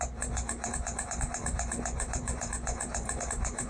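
Computer mouse button clicked rapidly and evenly, a steady run of light clicks at about nine a second, to step a graphing-calculator emulator's trace cursor along a graph.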